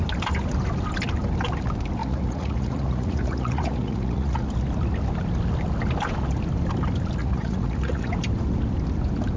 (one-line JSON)
{"title": "Red Flynn Dr, Beacon, NY, USA - Hudson River at Pete And Toshi Seeger Riverfront Park", "date": "2017-10-05 15:20:00", "description": "Hudson River at Pete And Toshi Seeger Riverfront Park, Beacon, NY. Sounds of the Hudson River. Zoom H6", "latitude": "41.51", "longitude": "-73.99", "altitude": "2", "timezone": "America/New_York"}